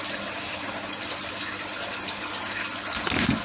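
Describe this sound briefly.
Aquarium water running and trickling over a steady low hum.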